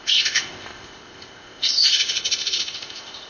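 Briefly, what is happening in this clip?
Eurasian tree sparrow chirping with a few faint short chirps.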